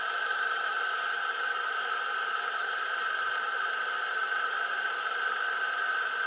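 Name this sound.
drone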